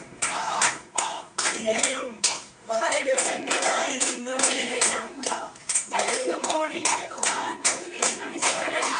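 Several people clapping along in a rhythm, about two to three claps a second, while a voice sings over the clapping.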